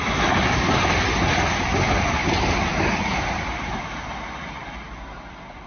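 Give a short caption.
Irish Rail 22000 Class InterCity Railcar diesel multiple unit passing through the station at speed.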